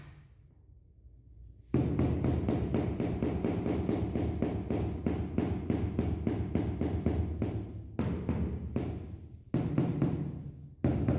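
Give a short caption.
Rubber mallet tapping a large floor tile, partly through a wooden straightedge laid on it, to bed the tile level in its mortar. A few separate knocks come first.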